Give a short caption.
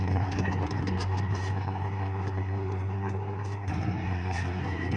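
Diesel engine of a heavy earthmoving machine working under varying load. Its low drone steps up and down in pitch several times, with rattling and scraping over it.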